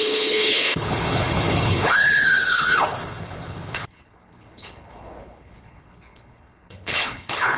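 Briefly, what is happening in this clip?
A run of shop power-tool sounds.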